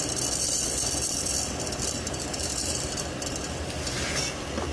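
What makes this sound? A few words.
solder balls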